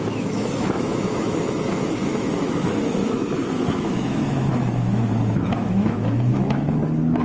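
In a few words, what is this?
car engine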